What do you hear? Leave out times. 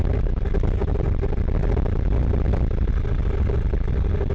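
Cagiva River 600's big single-cylinder engine running steadily on the move, picked up by a microphone tucked in a fleece glove inside a side pannier. It sounds muffled yet heavily distorted, because the recording level is clipping.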